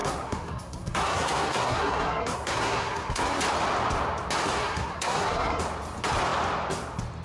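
A 9mm semi-automatic pistol fired shot after shot, about one a second, each report ringing out in the enclosed range.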